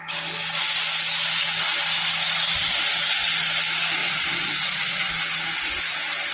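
Wet ground masala paste hitting hot oil in a pan and sizzling. It starts about a second in, then keeps frying with a steady hiss that slowly dies down.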